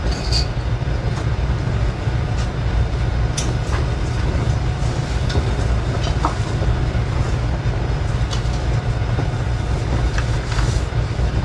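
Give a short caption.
Steady low rumble of room background noise, with a few faint clicks and rustles from clothing being taken off and put on a dress form.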